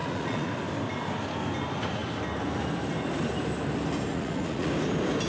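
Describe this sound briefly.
Freight cars (gondolas and hoppers) of a freight train rolling steadily through a grade crossing: continuous wheel rumble with clickety-clack over the rail joints.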